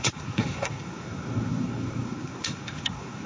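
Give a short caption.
Slime being squeezed, stretched and folded by hand.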